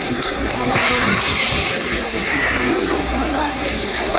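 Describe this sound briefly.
Many voices of a crowd talking and calling out over one another.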